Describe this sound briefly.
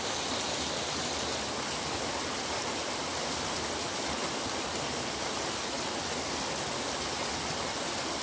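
Small rocky creek rushing and splashing over boulders in a shallow cascade of rapids, a steady, unbroken rush of water.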